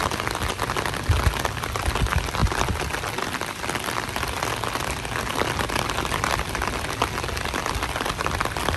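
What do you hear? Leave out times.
Light rain falling, a steady dense patter of drops.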